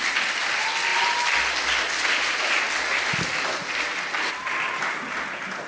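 Audience applauding in a large hall just after an orchestra and choir piece ends, a steady, moderate patter of many hands clapping.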